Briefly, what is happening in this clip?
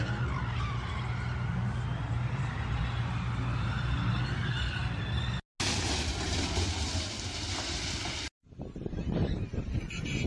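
Cars doing donuts on a blocked highway: engines running and tyres skidding and squealing in a steady din.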